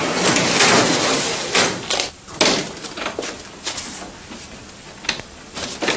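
A room door being opened and shut, with two loud knocks about a half and two and a half seconds in, then lighter clicks of the handle and latch near the end.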